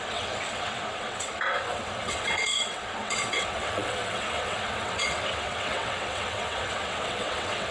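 Steady low sizzle of spiced green peas frying in a covered kadhai, with a few sharp clinks and knocks as flour is mixed by hand in a glass bowl.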